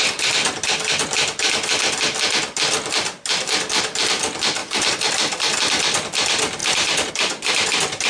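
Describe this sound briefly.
Fast, continuous typing on a 1978 Sears Achiever (Brother JP-7) manual portable typewriter: a rapid run of keystroke clacks.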